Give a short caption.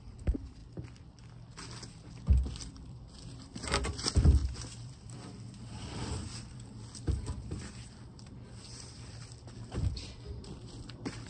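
Scattered scrapes and knocks from working on a log being peeled with a drawknife.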